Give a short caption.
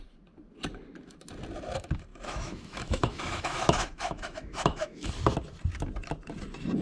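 Hands fitting a ribbed plastic air-intake hose onto a diesel heater's metal inlet pipe and tightening its jubilee clip with a screwdriver: irregular clicks, scrapes and rustling against the sheet-metal chassis.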